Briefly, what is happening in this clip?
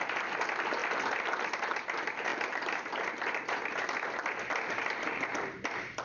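Audience applauding, many hands clapping together.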